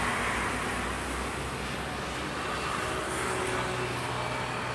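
Boeing 737 jet engines at takeoff power during the takeoff roll: a steady roar with a deep rumble.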